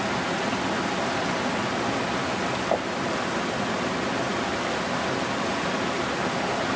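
Mountain stream rushing over boulders in small cascades: a steady, loud hiss of running water.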